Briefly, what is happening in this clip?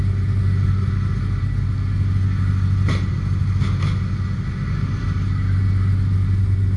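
Enduro motorcycle engine idling steadily.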